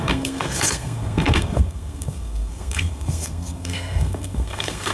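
Scattered light clicks, taps and rustles close to the microphone: handling noise from the phone being set up, and a person moving right past it.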